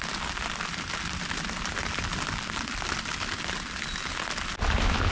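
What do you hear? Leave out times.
Rain pattering on a tent's fabric fly, heard from inside the tent as a dense, steady patter of drops.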